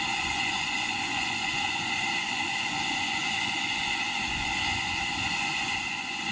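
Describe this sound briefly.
Steam hissing steadily and loudly around an 1890–1900 Atlas automatic steam engine under steam, with a few steady whistling tones in the hiss and an irregular low rumble beneath.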